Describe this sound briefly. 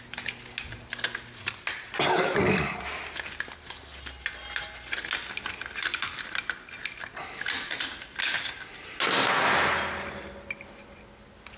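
Metal hand tools clinking and ticking against an ATV's front brake caliper as the C-clamp used to push the piston in is worked loose.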